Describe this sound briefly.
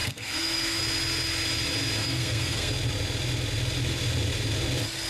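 Makita 18V cordless drill boring a 10 mm hole through the cork-topped wooden baseboard. After a few faint handling taps.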